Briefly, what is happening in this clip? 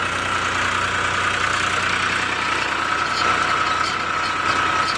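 Powertrac Euro 50 tractor's diesel engine running steadily while pulling a tillage implement through a field, heard from the driver's seat.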